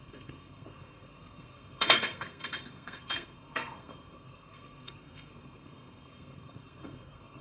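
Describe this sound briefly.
Metal ladle knocking and clinking against an aluminium cooking pot.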